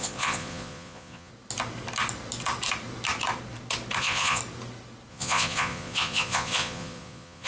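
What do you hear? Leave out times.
Computer keyboard keys clicking in short runs of quick taps, with brief pauses between the runs.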